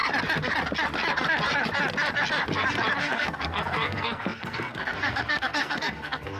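A flock of domestic ducks quacking over one another in a dense, continuous chatter as they are let out of their duck house.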